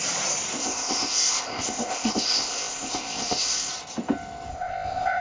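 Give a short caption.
Level-crossing warning bell ringing in a steady rhythm while a Kintetsu train passes.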